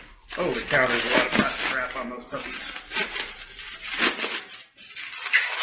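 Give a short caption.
Clear plastic wrapping being pulled and crumpled by hand off metal parts, a continuous run of rustling in quick, uneven bursts with brief pauses.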